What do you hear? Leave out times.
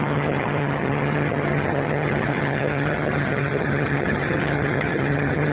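Steady outdoor street background noise.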